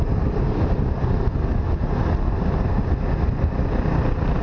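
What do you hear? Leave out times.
Motorcycle riding at a steady speed: wind rushing over the microphone, with the engine running underneath.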